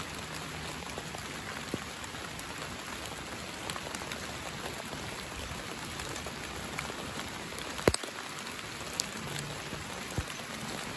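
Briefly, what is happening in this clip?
Steady summer rain falling, a continuous hiss scattered with small drop ticks.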